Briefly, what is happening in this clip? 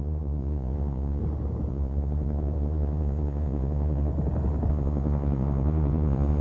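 Helicopter flying low and coming in to a hover.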